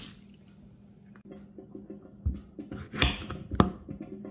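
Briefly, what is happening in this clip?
Tap water running hard into a plastic tray of mussels in a stainless steel sink.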